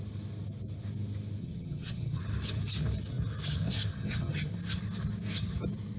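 Garden hose spraying, heard as a run of short hissing bursts in the middle, over a steady low hum.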